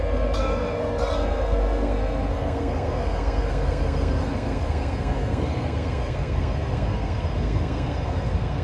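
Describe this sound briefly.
Two VR Class Dv12 diesel locomotives hauling a freight train past.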